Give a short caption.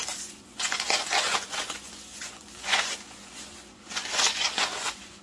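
Plastic wrap crinkling in irregular bursts as it is peeled off a wrapped item layer by layer.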